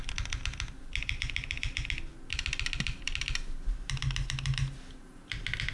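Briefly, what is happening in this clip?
Fast typing on a custom mechanical keyboard, an aluminum Ciel65 case with an aluminum plate, stock Akko Cream Yellow Pro switches and GMK keycaps, giving a clacky sound.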